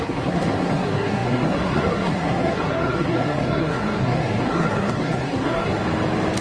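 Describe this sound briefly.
Sugarcane harvester's engine and cutting machinery running steadily and loud.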